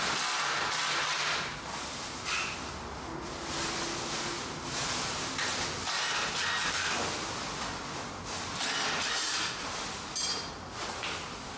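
Clear plastic protective wrap crinkling and rustling as it is pulled off a new scooter, in several loud bursts with quieter rustling between them.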